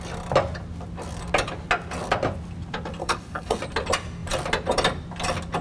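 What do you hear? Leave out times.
Socket ratchet clicking in irregular runs as a 19 mm socket tightens the bolts joining the two steel mounting brackets, over a steady low hum.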